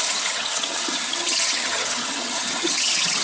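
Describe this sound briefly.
Water running from a salon wash-basin spray nozzle onto hair and splashing into the basin as the hair is rinsed by hand.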